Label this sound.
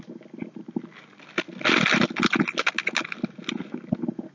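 foil wrapper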